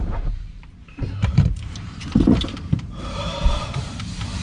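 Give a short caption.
A Lamborghini's driver door being opened and shut.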